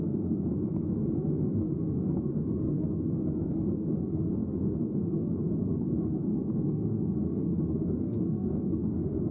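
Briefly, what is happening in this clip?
Inside the cabin of a Boeing 737-800, its CFM56-7B turbofan engines running at takeoff thrust: a loud, steady, low rushing drone of engine and airflow noise as the jet leaves the runway and climbs.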